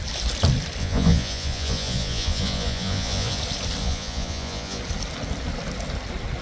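Water running from an outdoor tap into plastic jerrycans: a steady trickling pour, with a couple of thumps about half a second in.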